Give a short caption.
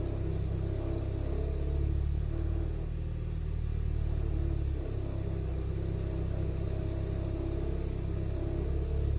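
VW 1.6-litre BSF four-cylinder petrol engine idling steadily shortly after a cold start, heard at the tailpipe through a decat exhaust with the catalytic converter removed. The engine is freshly overhauled.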